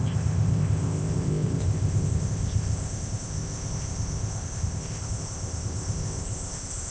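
A steady high-pitched insect chorus, like crickets, over a low steady hum.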